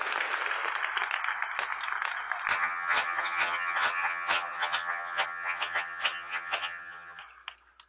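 An audience applauding, with a few nearby hands clapping sharply above the general clapping. The applause dies away near the end.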